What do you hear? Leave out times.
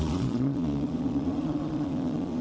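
LS3 V8 in a Nissan 350Z, breathing through a custom dual 3-inch stainless exhaust with a homemade X-pipe and resonators. A brief starter whine.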